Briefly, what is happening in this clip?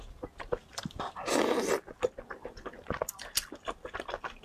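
Close-miked chewing of soft oden skewers (fish balls, fish cakes and fried tofu): wet mouth clicks and smacks all through.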